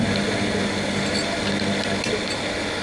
Sound effects > Other mechanisms, engines, machines
Old washing machine from the 90s, Bosch WFA2070.
The entire washing process, from start to finish Tascam DR680 Mk2 and four microphones - Rode NT4, Placed close to the washing machine door - AKG C1000S, Placed at the top of the washing machine - First pickup microphone, Placed inside the detergent container - Second pickup microphone, Placed on the mechanical controller I removed the top cover of the washer for better sound By the way, This washing machine is 30 years old and has never broken down, it still works perfectly.
Machine, Home, Washer, Mechanism, Machinery